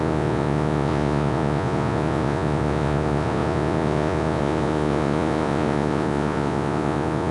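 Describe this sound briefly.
A motor vehicle engine running loud and close.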